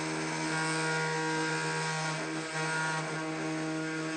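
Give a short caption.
Robot-arm-mounted oscillating bone saw running at a steady pitch as it cuts through the knee bone for a total knee replacement.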